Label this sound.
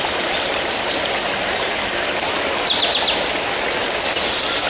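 stream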